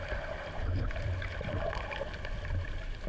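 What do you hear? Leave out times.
Underwater ambience picked up by the camera: an uneven low rumble of moving water that swells and fades, with scattered faint clicks and crackles.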